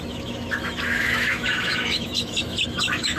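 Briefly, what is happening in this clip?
Poultry flock calling.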